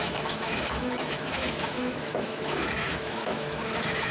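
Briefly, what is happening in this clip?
Hand carving chisel cutting into soft wood: short, irregular scraping strokes with sharp little ticks as the blade bites and chips break away.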